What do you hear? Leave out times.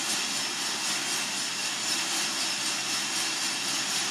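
Coffee-Tech FZ-94 drum lab roaster running mid-roast: a steady rushing hiss with a low rattling rumble from the turning drum and tumbling beans.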